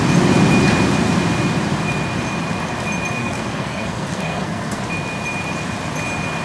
Nitra, Slovakia, (6.12.2020, 22:30)
Recorded with AT4022s and MixPre6